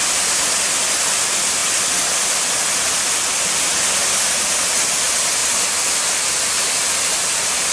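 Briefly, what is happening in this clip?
Small creek waterfall pouring over a rock ledge into a pool: a steady rush of falling water.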